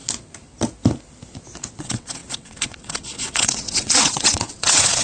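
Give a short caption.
Foil wrapper of a Pokémon POP Series 5 booster pack cut with scissors.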